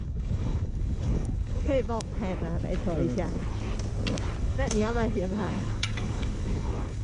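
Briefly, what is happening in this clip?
Wind buffeting an action camera's microphone: a steady low rumble, with voices talking in a few short stretches over it.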